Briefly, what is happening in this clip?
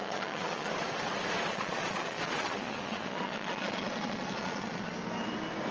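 Articulated city bus driving past over cobblestones, its engine running steadily with tyre noise.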